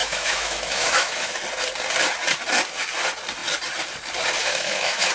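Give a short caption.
Inflated latex modelling balloons (Qualatex 260s) rubbing and squeaking against each other as they are twisted and wrapped by hand. The result is a continuous run of short squeaks and scrapes.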